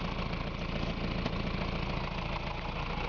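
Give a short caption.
John Deere 2355 tractor's three-cylinder diesel engine idling steadily, running again after being split and reassembled with a new clutch.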